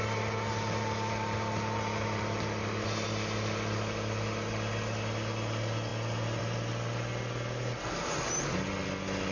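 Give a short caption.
1969 M35A2 army truck's multifuel diesel engine running steadily under way, heard from inside the cab.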